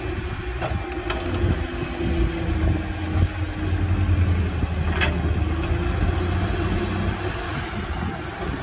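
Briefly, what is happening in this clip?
Heavy diesel machinery running steadily, a low rumble with a wavering whine over it and a few sharp knocks.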